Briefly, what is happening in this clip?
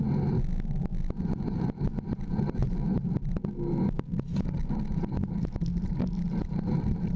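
Mountain bike rolling down a dirt and root singletrack: steady low rush of wind on the bike-mounted camera's microphone, with tyre rumble and many small clicks and knocks from roots and stones.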